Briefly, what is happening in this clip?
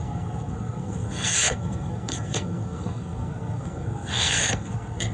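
Grail Tarot cards being slid one at a time off the front of a deck and set aside.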